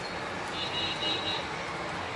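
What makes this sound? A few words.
car horn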